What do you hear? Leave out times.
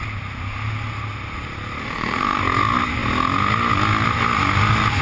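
Motocross bike engine revving hard and easing off again and again as it is ridden over a dirt track.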